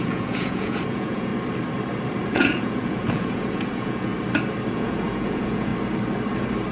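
Food-prep sounds of a knife working through red cabbage on a wooden cutting board, then the shreds being gathered into a glass bowl. Two sharp clinks come about two and a half and four and a half seconds in, over a steady low background noise.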